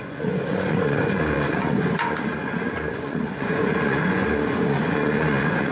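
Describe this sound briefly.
Motorised rotary oil mill crushing coconut, its threaded metal pestle turning in the steel drum.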